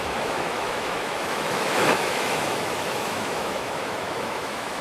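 Small waves washing onto a rocky shore: a steady rush of surf, with one louder wash about one and a half seconds in.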